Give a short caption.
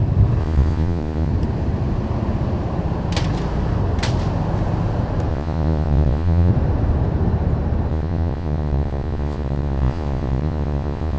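Steady low rumble of city vehicle traffic.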